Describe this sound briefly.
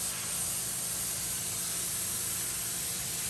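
Pressure washer wand spraying a wet carpeted floor mat: a steady hiss of the water jet with a steady hum underneath.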